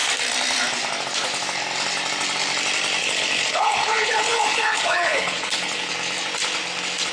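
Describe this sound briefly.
Gas chainsaw cutting into the trunk of a large sugar maple during felling.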